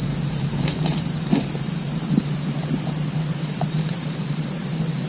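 Steady high-pitched insect drone over a low hum, with a few faint knocks and rustles about one to two and a half seconds in as the man shifts his position.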